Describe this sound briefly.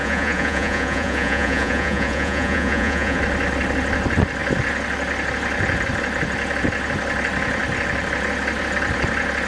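A steady mechanical hum with several fixed tones that does not change throughout, with a few faint clicks here and there.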